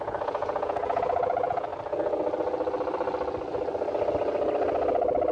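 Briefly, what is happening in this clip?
Lulop-type bamboo sendaren (kite hummer) on a flying kite, droning in the wind with a buzzing, pitched hum.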